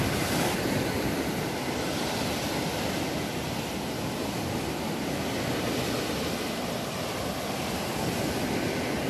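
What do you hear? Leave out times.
Surf breaking on a sandy beach, mixed with wind buffeting the microphone.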